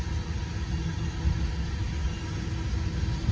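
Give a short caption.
Freight train of tank cars rolling past: a steady low rumble of steel wheels on rail.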